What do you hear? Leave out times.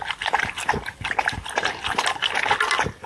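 Dog eating kibble from a stainless steel bowl.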